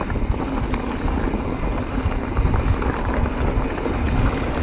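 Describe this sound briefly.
Mountain bike rolling fast down a rocky dirt trail: tyres crunching over gravel and stones, with scattered knocks from the bike and low wind buffeting on the camera microphone.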